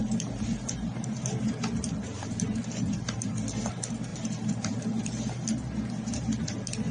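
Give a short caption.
Knitting needles clicking and tapping irregularly as stitches are purled along a row, over a steady low hum.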